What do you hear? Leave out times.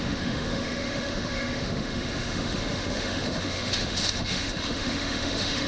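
Diesel engines of a Caterpillar excavator and dump trucks running steadily.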